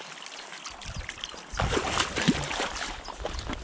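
Water splashing around a landing net as a hooked trout is scooped from the shallows, over the river's steady trickle. The splashing is loudest around the middle.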